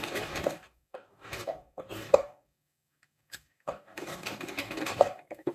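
Privileg Nova sewing machine stitching a buttonhole in stops and starts: a run that stops about half a second in, a few short spurts, then another run of about a second and a half. It is going over the buttonhole a second time to make the stitches denser.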